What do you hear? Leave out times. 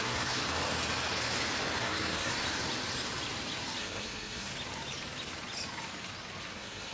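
A vehicle passing by.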